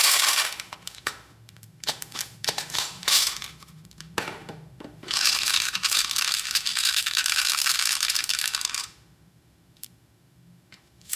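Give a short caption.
Small hard beads rattling in a plastic pig-shaped container as it is shaken and tipped out into a hand.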